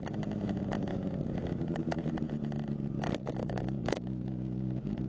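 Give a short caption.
Honda CBR600RR inline-four running through a Two Brothers aftermarket exhaust.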